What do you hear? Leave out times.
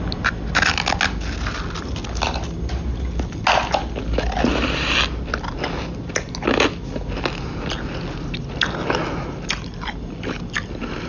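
A person biting into and chewing shaved ice made from frozen sparkling water, with irregular sharp crunches that come unevenly, some much louder than others.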